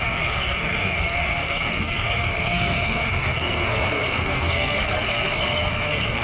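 Night insects trilling steadily: a continuous high-pitched, finely pulsing chorus over low background noise.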